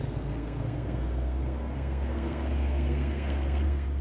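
Heavy truck's diesel engine running low, getting louder over the last couple of seconds as the truck comes alongside and passes close by.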